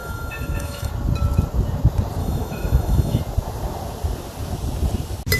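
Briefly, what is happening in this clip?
Several short, high chiming tones at different pitches ring out over a low wind rumble.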